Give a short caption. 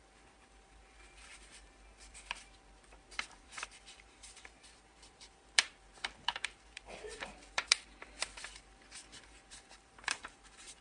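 A sheet of paper being folded and creased by hand: irregular crisp crackles and rustles.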